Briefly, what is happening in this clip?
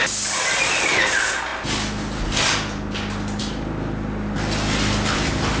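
Paint spray gun spraying wall paint in repeated hissing bursts as the trigger is pulled and released.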